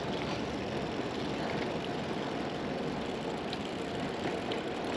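Steady road and traffic noise heard while riding a bicycle along city streets, with a few faint ticks.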